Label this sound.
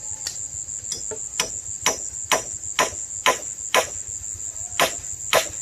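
hand tool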